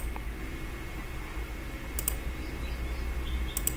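Three computer mouse clicks: one at the start, one a little after two seconds and one near the end. The last two are each a quick double snap. Under them is a faint, steady low hum.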